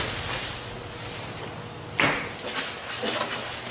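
A single sharp click about two seconds in, followed by a couple of faint ticks, over a quiet background.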